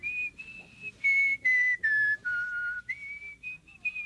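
A person whistling a short tune: a string of held notes that step down in pitch over the first three seconds, then jump back up near the end.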